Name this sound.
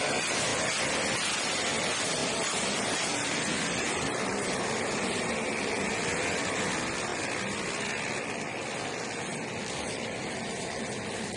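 motorcycle engine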